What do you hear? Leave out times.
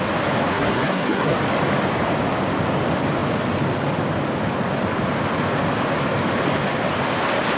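Small ocean surf washing in over a sandy beach.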